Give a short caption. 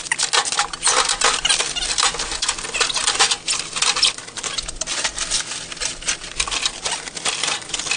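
Fabric rustling and crinkling as a camouflage cover is pulled over a portable grill and worked down around it, with scattered small clicks and knocks of handling.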